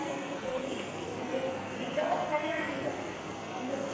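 A woman talking over a steady, even background noise.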